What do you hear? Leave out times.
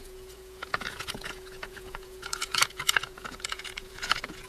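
Scattered light clicks and taps of a Graco airless paint sprayer's opened motor and pump assembly being handled and moved on a work table, with a faint steady hum underneath.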